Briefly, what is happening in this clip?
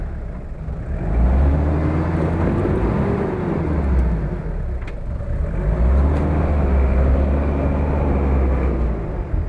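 Toyota Land Cruiser 70-series engine revving up and falling back several times as the off-roader crawls and climbs out of a muddy rut, with a heavy low rumble between the revs.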